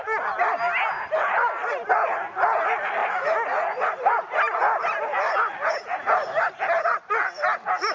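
A team of sled dogs barking and yipping all at once, many overlapping voices without a break.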